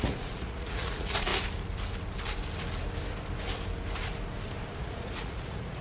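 Charcoal grill under racks of chicken crackling and popping with scattered short clicks, over a steady low hum, with one louder burst of hiss about a second in.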